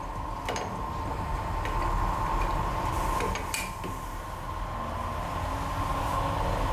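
Hydraulic wheel-straightening press running as it presses a bent alloy rim back into shape: a steady high whine over a low hum that slowly grows louder. Three sharp metallic clicks sound at the start, about half a second in, and about three and a half seconds in.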